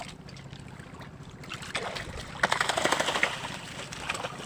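Water splashing against the side of a small outrigger boat for about a second and a half, starting about two seconds in, as a hooked skipjack tuna thrashes at the surface while it is hauled in on a handline. A steady low rumble runs underneath.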